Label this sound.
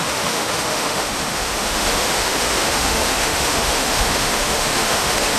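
waterfall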